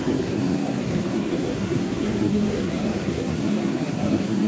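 Steady low hum of room machinery, with a constant drone and no change.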